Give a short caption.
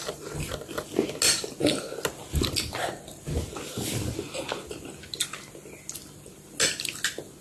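Metal spoon and fork clinking and scraping on a ceramic plate in scattered short clicks, with chewing between.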